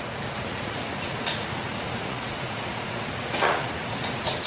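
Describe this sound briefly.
Scattered light clicks and clinks of small metal parts and hand tools as a Zenoah G270RC two-stroke engine is assembled by hand, over a steady background hiss and hum.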